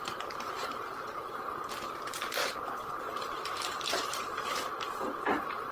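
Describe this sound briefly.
Clear plastic bag crinkling and rustling as it is handled and pulled open.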